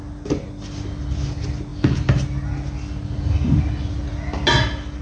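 Hands lifting pieces of semolina dough out of a woven wooden bowl: a few soft knocks and taps against the wood, the loudest near the end, over a low steady hum.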